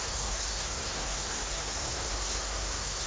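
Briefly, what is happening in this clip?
Television static.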